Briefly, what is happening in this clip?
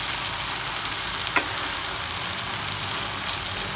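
Spaghetti in tomato sauce sizzling in a hot pan while it is turned over with a wooden spoon, a steady sizzle with a few light clicks and knocks of the spoon against the pan.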